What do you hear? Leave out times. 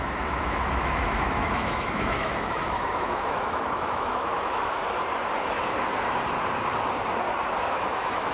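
Electric freight train with a Vectron locomotive and loaded timber wagons running through a station: steady wheel-and-rail rumble and clatter as the wagons pass.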